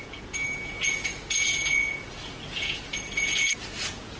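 A small bell ornament ringing several times as it is handled, the same high note each time, with a sharp click near the end.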